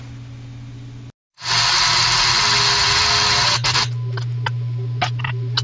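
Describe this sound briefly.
A steady low motor-like hum.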